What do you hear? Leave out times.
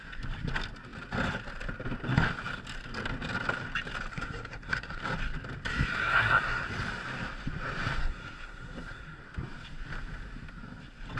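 Ice canoe moving through the icy river: water and slush splashing, with irregular knocks against the hull.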